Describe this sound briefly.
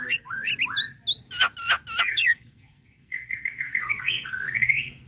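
Common myna calling close up.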